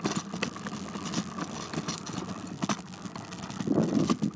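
Bicycle ridden over rough ground, rattling with irregular clicks and knocks over a low rumble, busier near the end.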